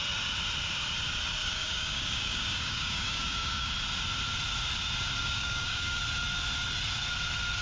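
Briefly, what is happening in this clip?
Zip line trolley pulleys running along the steel cable at speed.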